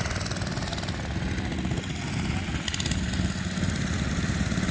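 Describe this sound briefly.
Small Allis-Chalmers garden tractor engines running steadily under load while the tractors pull ground-working implements through loose soil.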